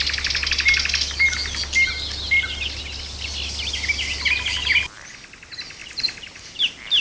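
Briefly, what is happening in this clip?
Several songbirds singing and chirping over one another in a busy outdoor chorus, with a steady low hum underneath.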